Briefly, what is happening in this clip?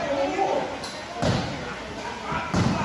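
A wrestler's body slamming onto the canvas of a lucha libre ring.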